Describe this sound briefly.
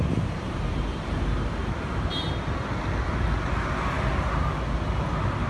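Steady noise of a busy multi-lane road heard from above.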